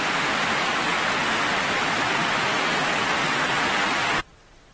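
Creek water running down a series of small limestone sinter terraces: a steady rushing hiss that cuts off abruptly near the end.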